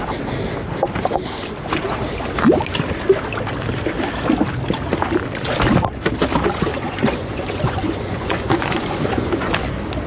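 Small waves lapping against a rock wall, broken by scattered sharp clicks and knocks, the loudest about six seconds in.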